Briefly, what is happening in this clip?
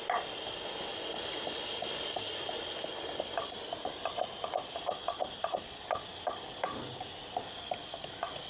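Wooden pestle pounding ginger and garlic in a mortar.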